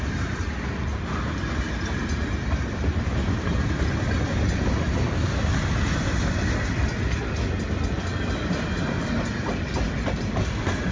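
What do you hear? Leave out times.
Freight train cars rolling past at close range: a steady, loud rumble and clatter of steel wheels on the rails.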